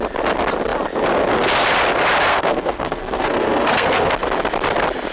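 Wind buffeting the microphone in loud, gusting rushes of noise.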